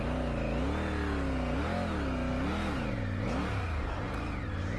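Triumph Tiger motorcycle's three-cylinder engine pulling away from a standstill on a steep, loose gravel climb. The revs rise and fall over and over, roughly once a second, as the throttle is worked.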